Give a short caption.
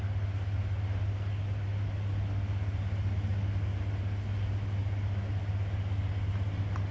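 Shipboard diesel engine machinery running, a steady low drone with a constant hum.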